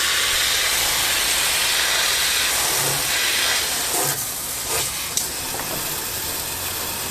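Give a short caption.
Garden hose pistol-grip nozzle spraying a steady, hissing jet of water, washing out freshly cleaned blue claw crabs and splashing on the cleaning table.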